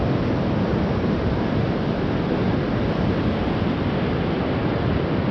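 Surf washing up the beach, mixed with wind on the microphone: a steady rushing noise with no let-up.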